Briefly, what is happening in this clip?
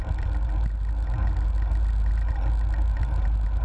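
Steady wind buffeting on a bike-mounted action camera's microphone, with tyre and road rumble from a cyclocross bike being ridden.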